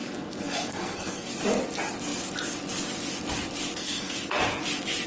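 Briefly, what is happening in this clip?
Chef's knife slicing through a roasted prime rib on a wooden cutting board while a carving fork holds the meat: quiet cutting with a few light clinks and taps of metal on metal and on the board.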